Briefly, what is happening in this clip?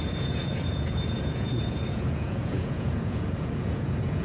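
Inside a GAZelle minibus, the engine and road make a steady low rumble.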